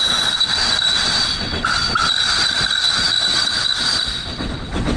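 Steam whistle of the Coffee Pot steam railcar blowing one steady blast of about four seconds, faltering twice near the middle, over the engine working as it pulls away.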